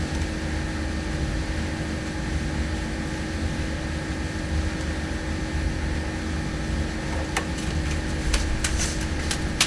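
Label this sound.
mitre saw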